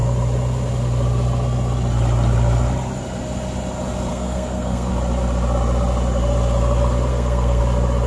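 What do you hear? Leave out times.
Diesel engines of an Eicher 485 tractor and a JCB backhoe loader running together at a steady pace.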